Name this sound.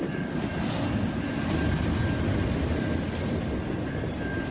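freight train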